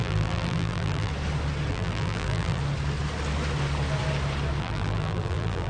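Outboard motor running steadily as the boat cruises, with water rushing in the churning wake.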